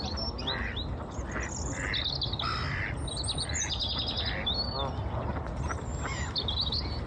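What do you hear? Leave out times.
Waterbirds and small birds calling at a lake: many short high chirps and calls throughout, with ducks quacking now and then, over a low steady rumble.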